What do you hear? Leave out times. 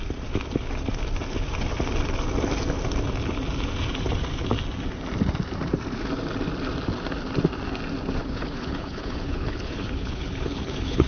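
GT Avalanche mountain bike rolling fast along a gravel and dirt trail: continuous tyre noise over the gravel, with frequent small knocks and rattles from the bike as it goes over bumps.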